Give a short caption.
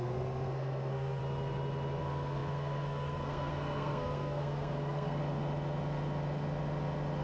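2007 Mercury 250 hp 3.0-litre EFI V6 two-stroke outboard running under way.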